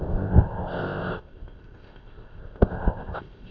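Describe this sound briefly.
Stand-up paddleboard paddle strokes.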